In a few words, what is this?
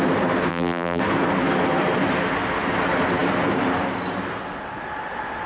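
jet airliner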